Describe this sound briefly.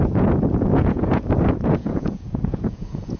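Wind buffeting the camera microphone.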